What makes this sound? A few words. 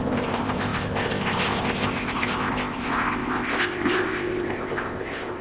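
propeller airplane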